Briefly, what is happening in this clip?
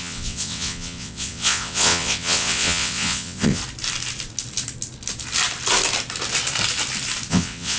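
Plastic trading-card pack wrappers being crinkled and torn open by hand, an irregular crackling with short sharp rips.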